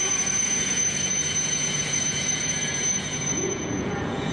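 Hokuriku Shinkansen train rolling slowly into the platform and braking to a stop. Its running noise eases off about three seconds in, over a steady high-pitched whine.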